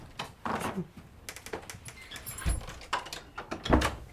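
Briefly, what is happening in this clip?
A string of clicks and knocks from people moving about in a room.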